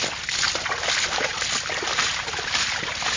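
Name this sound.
water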